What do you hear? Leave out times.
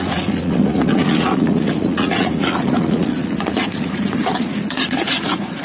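A long-handled slotted metal ladle stirring a boiling chicken curry in a large metal pot, with scrapes and sharp knocks here and there as the ladle hits the pot's sides.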